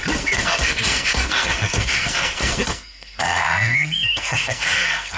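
Hurried footsteps rushing through grass and leaf litter, a run of quick thuds and rustles that stops about two and a half seconds in. Then a man's heavy breathing as he crouches, with high warbling chirps over it.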